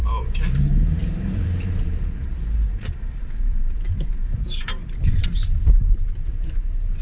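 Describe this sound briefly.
Cabin sound of a 2008 Volkswagen Jetta's 2.0-litre four-cylinder turbodiesel driving slowly: a steady low rumble.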